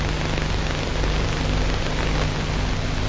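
Steady hiss with a low, even hum underneath: the background noise of an old film soundtrack.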